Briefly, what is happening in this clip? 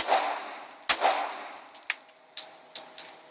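Handgun shots at an indoor firing range, each crack trailing off in the room's echo.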